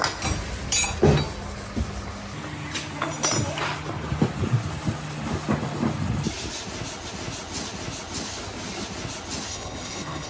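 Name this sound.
metal tools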